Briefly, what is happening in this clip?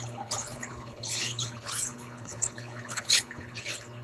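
Electrolux Essential Care 11 kg top-load washing machine agitating a load: a steady low motor hum under irregular splashing and sloshing of water and clothes in the drum, a noise the owner says is not mechanical.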